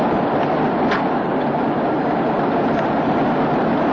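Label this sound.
tracked vehicle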